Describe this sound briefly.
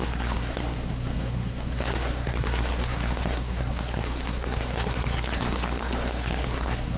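Electrical hum with crackling static in place of the programme sound: the tape's audio track has dropped out.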